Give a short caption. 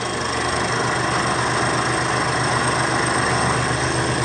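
Vertical milling machine cutting into a metal block.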